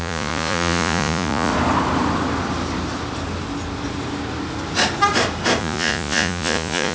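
Liquid pouring from a plastic jerrycan into a crate of lead-acid battery plates, over a steady low hum. Near the end comes a quick run of about eight sharp clacks.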